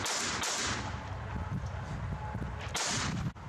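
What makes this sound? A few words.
pistol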